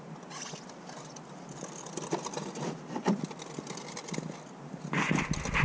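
Motor oil pouring faintly from a plastic jug through a plastic funnel into the engine's oil filler, with a few light clicks of the plastic jug being handled. About five seconds in, a louder, deeper noise starts.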